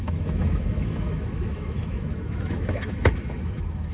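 Steady low rumble inside a stationary car, with one sharp click a little past three seconds in.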